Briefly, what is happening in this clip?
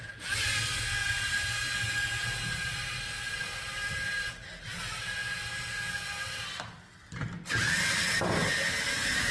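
LEGO Mindstorms EV3 robot's electric motors whining in several long runs, one speeding up with a rising pitch, as the robot drives and swings its attachment arm. A few sharp plastic knocks fall between the runs.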